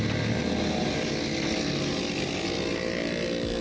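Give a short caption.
Road traffic heard from a moving bicycle: motor vehicle engines running close by, with wind rumbling on the microphone.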